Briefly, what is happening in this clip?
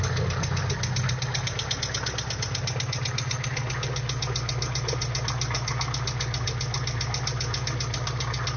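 Volkswagen Passat B3's 2.0-litre 2E inline-four petrol engine idling steadily, with a fast, even ticking running through it, heard at the open bonnet with the oil filler cap off.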